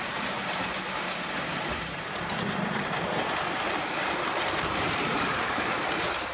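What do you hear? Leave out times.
Prewar Lionel O gauge tinplate train running on three-rail metal track.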